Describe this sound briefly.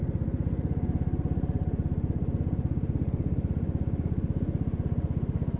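Small boat engine running steadily at a constant speed while under way.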